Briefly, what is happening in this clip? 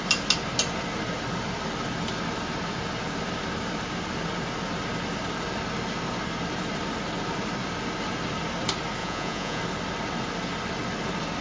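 Beef fat simmering in water in a wok under a steady mechanical hum, with a metal spoon and mesh skimmer clinking against the wok a few times.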